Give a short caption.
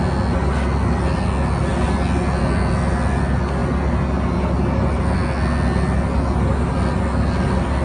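Electric animal clippers running with a steady buzz while shearing the wool off a German angora rabbit's hind leg.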